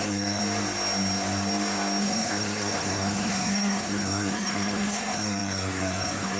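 A corded cylinder vacuum cleaner running steadily on carpet: a motor hum with a thin high whine above it, swelling and dipping slightly as it is pushed about.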